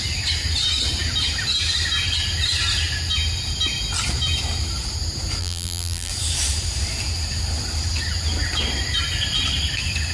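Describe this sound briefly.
Forest ambience: birds chirping in several short bouts over a steady high insect drone, with a low rumble underneath and a few faint clicks.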